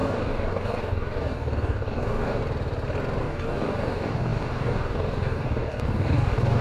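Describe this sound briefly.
BMW G310GS motorcycle's single-cylinder engine running at low speed on a rough gravel and rock track, with tyre and road noise.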